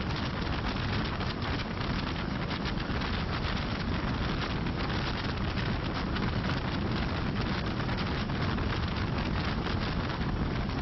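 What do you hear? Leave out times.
Coastguard helicopter running, heard under loud, steady wind noise buffeting the microphone.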